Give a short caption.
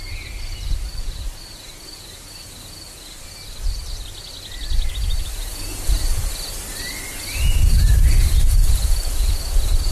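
Outdoor nature ambience.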